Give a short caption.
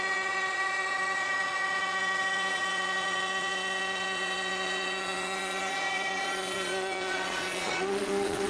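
High-speed router motor of a CNC stair router whining steadily as its bit cuts a notched profile into a wooden stringer.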